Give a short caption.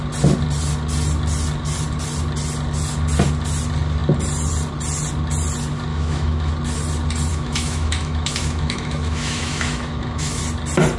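Aerosol can of clear varnish being sprayed in many short hissing bursts over a wooden piece, with a few sharp knocks in between.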